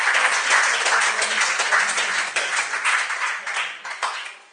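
Audience applauding, a dense patter of many hands that dies away about four and a half seconds in.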